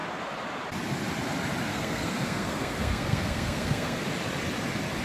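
Mountain creek rushing over rocks, a steady hiss of water. About a second in it turns louder and fuller, with an uneven low rumble of wind on the microphone.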